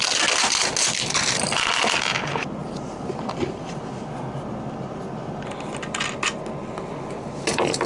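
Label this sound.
plastic parts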